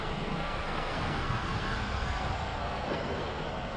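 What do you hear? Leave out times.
Road traffic: a steady low rumble of vehicle engines and road noise.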